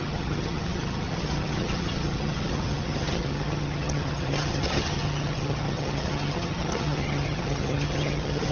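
Inside a moving route bus: the steady run of the engine and tyre noise on a wet road. A low steady hum fades about three seconds in, and a few short clicks come through the cabin.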